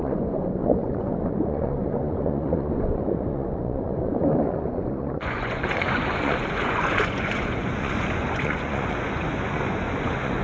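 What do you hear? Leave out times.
Ocean water sloshing and lapping around a surfer sitting on a longboard, heard through a helmet-mounted GoPro, with wind on the microphone.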